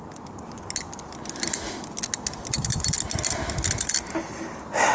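Metal hand tools clicking and clinking against the fittings of an aluminium air-conditioning condenser while working at a seized sensor. The clicks come in a quick, dense run in the middle, with a few more near the end.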